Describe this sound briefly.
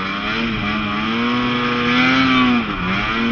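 Ski-Doo E-TEC two-stroke snowmobile engine revving under load in deep snow, the pitch rising and falling with the throttle.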